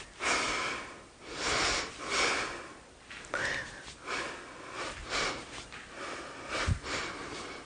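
A woman breathing hard in a steady rhythm, about one breath a second, while doing TRX bicep curls. A single soft low thump about six and a half seconds in.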